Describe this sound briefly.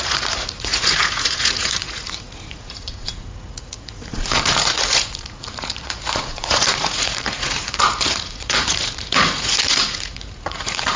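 Clear plastic bags holding phone cases crinkling and rustling as they are handled and shuffled, in irregular bursts with many sharp clicks among them.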